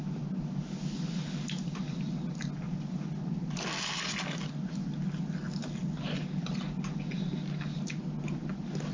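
Close-miked chewing and biting of fast food, with scattered small mouth clicks and one louder noise lasting under a second about three and a half seconds in, over a steady low hum.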